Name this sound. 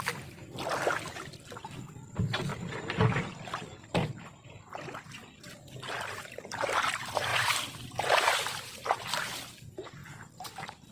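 water splashing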